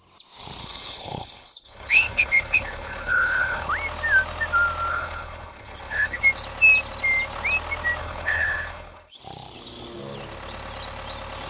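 A low engine hum runs steadily with birds chirping and tweeting over it. The sound drops out briefly a little after nine seconds in, then the engine hum comes back with few or no chirps.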